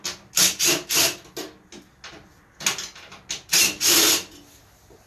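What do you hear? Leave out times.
Hands working the sheet-metal mud shield loose at a riding mower's rear wheel well: short bursts of scraping and knocking noise in several clusters.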